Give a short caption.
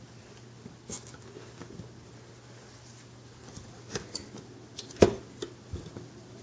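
Diecast scale models being handled on a tabletop: scattered clicks and light knocks of metal and plastic as a model concrete pump truck is set down and positioned.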